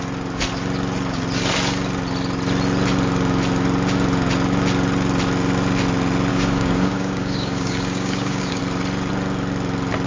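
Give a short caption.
Small motor of a miniature DIY juicer running steadily, turning the crusher drum through rubber-band belts, with light clicking and knocks as plums are fed into the hopper and crushed.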